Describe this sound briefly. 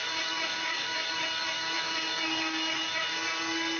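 Hammer pen-style electric micro-motor sander with a small sanding drum, running with a steady high whine as it sands EVA foam to take off glue marks.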